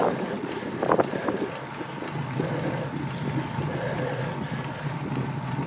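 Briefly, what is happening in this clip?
Wind rushing over the microphone of a camera on a moving road bicycle.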